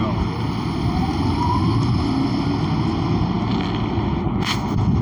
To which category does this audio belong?
Sound effects > Vehicles